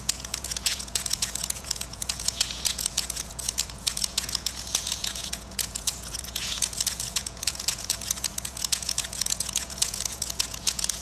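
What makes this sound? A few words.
drawing tool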